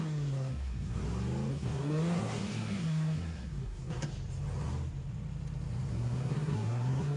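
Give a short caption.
An off-road vehicle's engine is revved up and down over and over.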